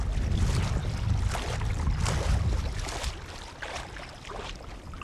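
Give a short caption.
Wind buffeting the microphone in a steady low rumble, with repeated splashing steps of someone wading through shallow water.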